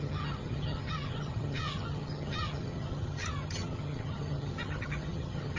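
Gulls calling: a string of short, harsh calls repeated every half second to a second, over a low, steady rumble.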